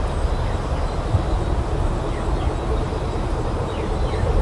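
The bow hummer (ek) of a Thai Isan kite droning steadily in the wind overhead, the hum growing stronger over the last couple of seconds, with wind rumbling on the microphone.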